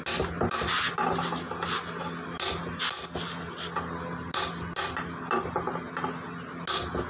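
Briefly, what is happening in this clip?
Hammer striking a chisel on the stone face of a flour-mill millstone, cutting its grinding grooves.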